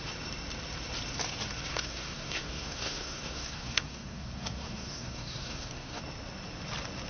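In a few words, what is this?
dry leaves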